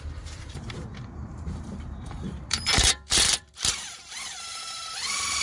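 Power driver with a T45 Torx bit undoing the upper brake caliper guide-pin bolt. A few short loud bursts come about two and a half seconds in, then the motor whine rises and runs on near the end as the bolt comes free.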